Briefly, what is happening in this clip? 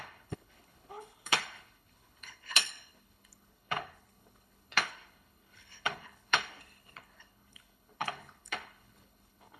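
Metal knives and forks clinking and scraping against ceramic plates as sausages are cut.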